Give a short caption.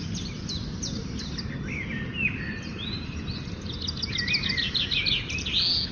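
Outdoor birds singing: repeated bursts of rapid trills and short chirps.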